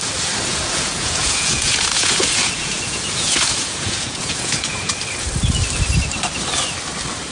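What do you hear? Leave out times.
Young African elephant foraging: grass rustling and stems snapping and tearing as its trunk pulls them up, in a scatter of short sharp snaps.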